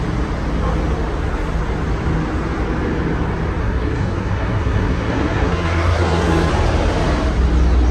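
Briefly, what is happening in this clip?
Casablanca Four Seasons III ceiling fan running.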